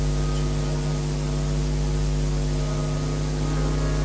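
Harmonium sustaining a held chord as a steady drone, with no singing over it.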